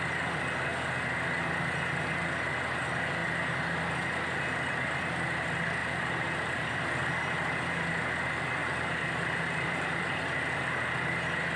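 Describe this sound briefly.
Truck-mounted borewell drilling rig drilling, a steady loud din of its engine and air compressor with compressed air blasting water and rock cuttings out of the bore.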